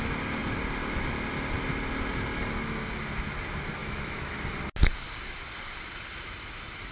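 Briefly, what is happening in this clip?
Motorboat engine running steadily with the boat under way.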